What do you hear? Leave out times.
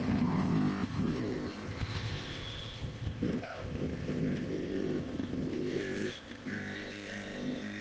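Two-stroke dirt bike engine being ridden, its revs climbing and dropping over and over as it runs through the gears.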